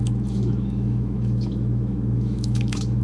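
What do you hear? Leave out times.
Raw pork chunks being put into a bowl of fish-sauce marinade: scattered short wet squelches and drips over a steady low hum.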